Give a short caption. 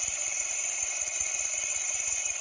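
A bearing's noise amplified through a mechanic's stethoscope, played back from a phone's speaker.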